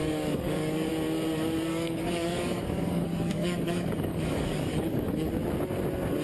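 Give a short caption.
Dirt-track race car engine at race pace, heard from inside the cockpit: the pitch climbs steadily down each straight and falls off as the driver lifts for the turns, over and over, lap after lap.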